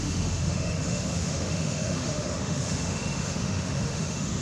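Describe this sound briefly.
Steady outdoor background noise, mostly a low rumble, with a faint steady high tone running through it.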